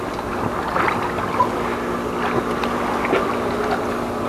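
Pool filter pump running with a steady hum while it draws water through the vacuum hose, with faint water sloshing and small splashes.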